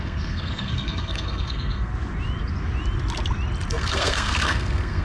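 A small carp splashing at the surface for about a second, some three and a half seconds in, as it is played in on the line. Before it come a quick run of light ticks and a few short chirps.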